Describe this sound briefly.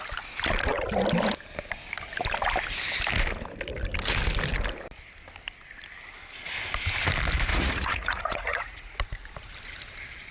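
Seawater sloshing and splashing against a waterproof action camera held at the waterline in the surf, in irregular loud gushes as waves and whitewash wash over it and it dips under the surface.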